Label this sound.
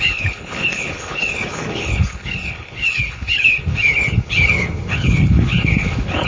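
hawk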